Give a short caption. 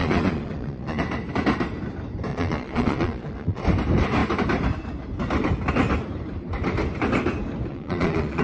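Intermodal freight train's container cars rolling past, their steel wheels clacking repeatedly over the track over a steady rumble.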